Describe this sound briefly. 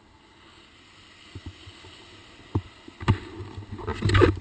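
Wind rumbling on an action camera's microphone in its waterproof housing.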